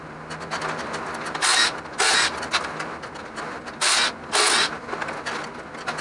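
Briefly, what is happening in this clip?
Sharp metal clanks and clicks of pistons and connecting rods being handled during a GM 5.3 LS V8 engine teardown.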